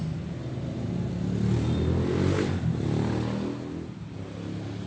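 A motor vehicle engine running nearby, a low hum that shifts up and down in pitch and eases off near the end.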